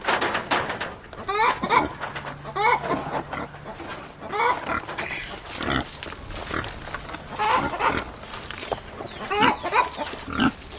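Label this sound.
pig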